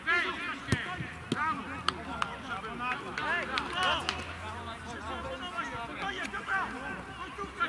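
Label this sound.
shouting players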